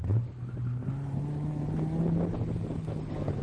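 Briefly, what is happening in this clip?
Honda S2000's four-cylinder engine heard from inside the open-top car at speed on a track. The engine note climbs in pitch under acceleration and drops off repeatedly on lifts and downshifts, over steady wind and road noise.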